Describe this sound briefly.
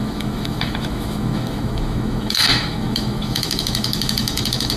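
Vintage Shakespeare 2052 worm-gear spinning reel being worked by hand: its mechanism clicks rapidly in runs as the handle is turned.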